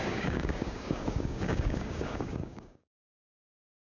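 Dense crackling noise over a low rumble, full of small clicks, typical of handling or movement noise near the microphone; it cuts off abruptly about three seconds in.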